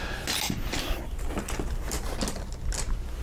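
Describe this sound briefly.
Aluminium poles of a folding camping chair frame clicking and knocking together as they are handled and assembled.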